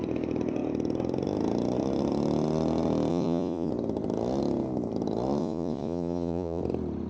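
A small engine running close by, its pitch rising and falling in slow sweeps before it fades near the end.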